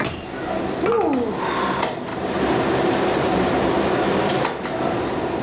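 Sliced shallots sizzling in hot oil in a stockpot, the steady frying noise growing louder about two and a half seconds in, with a few sharp clinks of utensils and the pot lid.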